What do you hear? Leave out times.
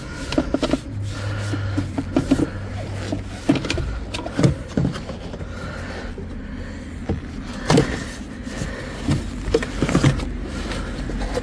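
Scattered clicks and knocks of hard plastic as the air filter housing lid of a BMW E90 is unclipped and lifted open.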